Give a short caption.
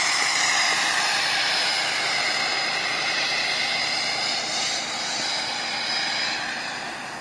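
Electric ducted fan of an RC F-16 jet (a high blade-count fan unit that sounds like a turbine) whining in flight.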